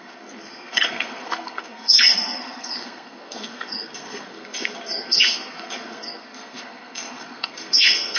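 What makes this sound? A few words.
monkey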